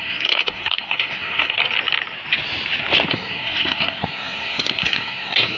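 A bunch of keys jangling and clicking against a motorcycle's ignition lock as the key is worked in it: a scattered run of sharp metallic clicks and jingles.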